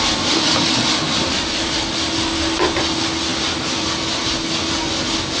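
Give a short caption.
Giesen drum coffee roaster running in the development phase after first crack: a steady mechanical drone with a constant hum.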